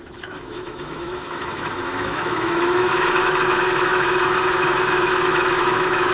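Milling machine spindle with a 5/8-inch end mill starting up, coming up to speed over a couple of seconds and then running steadily with a high whine and a motor hum.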